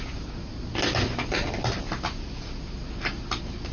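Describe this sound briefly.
A cat gnawing and scratching at a cardboard box from the inside: crisp crunching bites in several short runs of quick clicks.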